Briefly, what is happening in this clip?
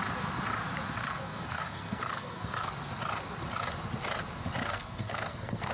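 Racehorse galloping on a dirt track.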